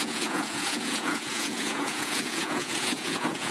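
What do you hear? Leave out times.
Corrugated-board feeding and printing machine running, with a steady machine hum.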